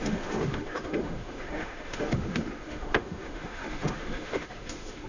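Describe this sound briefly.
Water slapping and knocking irregularly against the hull of a small drifting boat, with wind buffeting the microphone.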